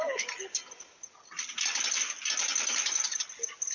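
Motorized garage door closing: the opener and door run with a rapid clicking rattle that starts a bit over one and a half seconds in.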